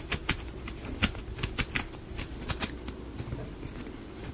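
Light, irregular clicks and taps of laser-cut plywood UGEARS model pieces being handled and fitted together, a few stronger knocks among many faint ones.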